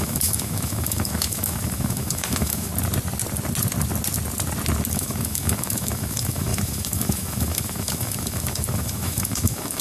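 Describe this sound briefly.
Melted plastic of a mini fan burning in small flames, crackling with irregular sharp pops over a steady low rumble.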